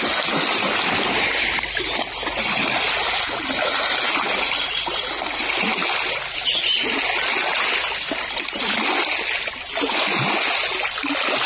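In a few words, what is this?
water splashing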